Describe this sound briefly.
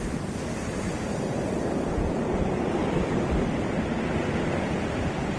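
Ocean surf breaking and washing up the beach, a steady wash that swells and eases slowly, with wind rumbling on the microphone.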